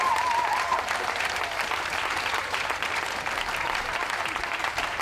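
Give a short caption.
Crowd applauding, a dense steady clapping.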